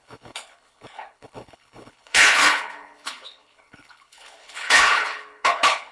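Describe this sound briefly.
Steel glassworking tools clanking.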